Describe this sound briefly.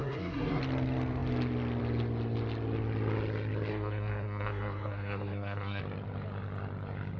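A Supermarine Spitfire's Merlin V12 engine and propeller on a fast flypast.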